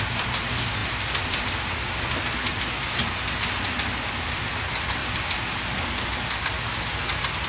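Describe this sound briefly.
HO scale model train of 50 cars running on its track: a dense, steady clatter of many small wheels clicking over the rail joints.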